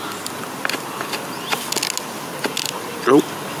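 Dog chewing on a wooden stick: scattered quiet cracks and crunches of the wood as it gnaws, at irregular intervals.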